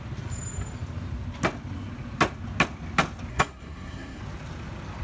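Meat cleaver chopping on a wooden chopping block: five sharp knocks between about one and a half and three and a half seconds in, over a steady low rumble of street traffic.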